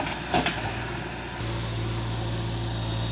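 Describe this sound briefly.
JCB 3DX backhoe loader's diesel engine running steadily, its note shifting several times as the digging arm and bucket work.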